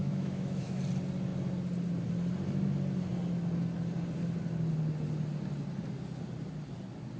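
Car engine and road noise heard from inside the cabin as the car rolls slowly: a steady low hum that grows gradually quieter over the last few seconds.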